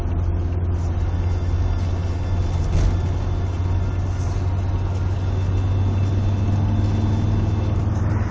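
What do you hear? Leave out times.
Car driving at about 100 km/h, heard inside the cabin: a steady low drone of engine and road noise under a wash of tyre and wind hiss.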